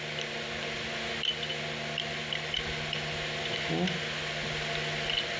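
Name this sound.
clutch pack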